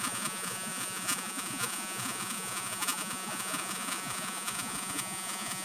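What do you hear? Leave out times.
Taurus model gas turbine of a large-scale RC Mil Mi-24 helicopter running at speed: a steady high turbine whine over the rotor noise.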